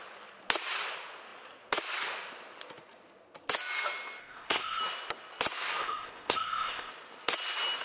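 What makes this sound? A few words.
gunshot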